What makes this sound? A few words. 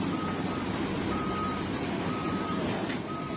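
reversing alarm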